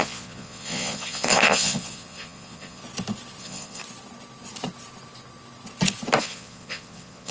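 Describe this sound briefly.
Paper-plate template and masking tape being handled and marked with a pencil: faint rustling and scratching, broken by a few sharp clicks.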